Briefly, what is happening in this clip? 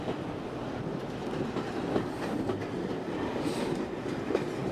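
Passenger coach running over the track at speed: a steady rumble of wheels on rail with irregular sharp clicks as the wheels cross rail joints.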